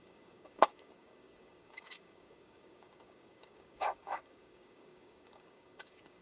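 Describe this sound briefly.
Scattered small clicks, taps and rustles of wires and a BMS circuit board being handled and fitted onto a plastic 18650 cell holder, some coming in quick pairs.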